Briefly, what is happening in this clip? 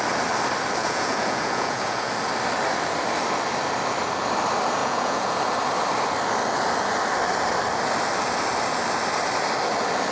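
Propane torch flame hissing steadily while heating an aluminum hull to melt aluminum brazing rod into pinholes.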